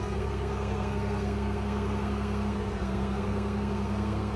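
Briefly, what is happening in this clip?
Diesel engines of earthmoving machinery running.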